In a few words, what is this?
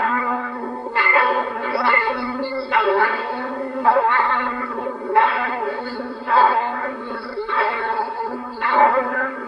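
church bell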